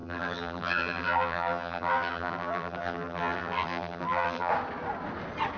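Dogs barking and yipping in several short bursts over a steady background murmur.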